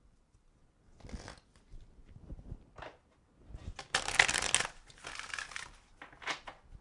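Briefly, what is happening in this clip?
A deck of oracle cards being shuffled by hand in repeated bursts.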